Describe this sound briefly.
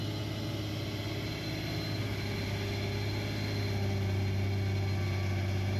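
Hino Ranger FM 260 JD truck's six-cylinder diesel engine pulling slowly at low revs over a muddy dirt road.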